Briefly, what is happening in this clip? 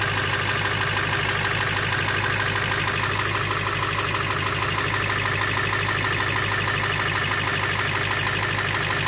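Ford 7.3 PowerStroke V8 turbodiesel, fitted with a Holset HX50 turbocharger, idling steadily.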